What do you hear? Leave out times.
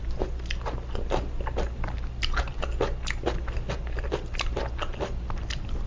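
Close-miked eating of meatball spaghetti in tomato sauce with cheese.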